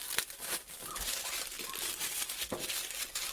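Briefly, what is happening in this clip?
Packaging wrap being torn off a boxed set and crumpled in the hands.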